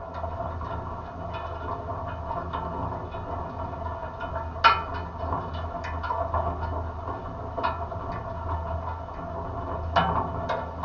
Netzow, Templin, Deutschland - iron furnace at work (contact)
(Sony PCM D50, DIY stereo contact mics)
17 December 2016, ~23:00